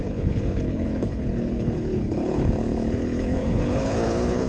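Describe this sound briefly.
Yamaha YZ465G two-stroke single-cylinder motocross engine under race load, revving up and falling back over and over as the rider works the throttle and gears, with a couple of brief throttle cuts. Wind rushes over the helmet-mounted microphone.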